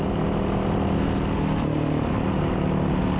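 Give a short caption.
Dirt bike engine running under way on the street, its pitch rising and falling with the throttle.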